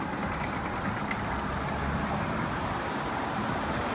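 Steady street traffic noise, vehicles running by with a low rumble.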